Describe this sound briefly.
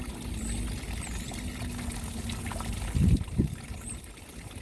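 Small waterfall splashing steadily over rocks into a shallow pond, a continuous trickling pour.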